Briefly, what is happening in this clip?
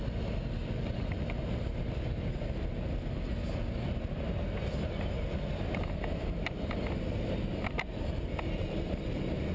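Steady cabin noise of a Jaguar being driven hard: engine running under load, mixed with road and wind noise.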